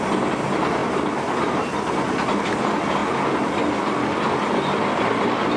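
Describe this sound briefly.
Steam dragline working: its steam machinery runs with a steady, dense clatter and hiss while the chain-hung bucket is dragged through the dirt and hoisted.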